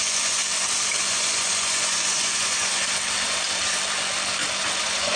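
Sugar and a few spoonfuls of water sizzling in a hot non-stick pan as the sugar syrup begins to cook, a steady hiss over a steady low hum. A few faint clicks come in the second half.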